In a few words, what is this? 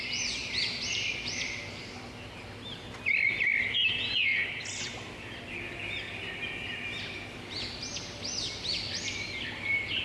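bird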